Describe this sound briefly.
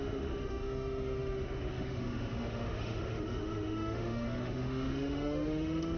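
Go-kart engine heard from the kart itself on a lap, its pitch climbing as it accelerates down the straights and dropping as it slows for the corners.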